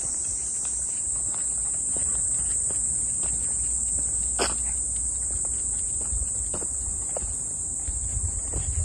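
Steady high-pitched drone of insects, with scattered light ticks of two Cavalier King Charles Spaniels' claws and footsteps on an asphalt path, one sharper click about halfway through.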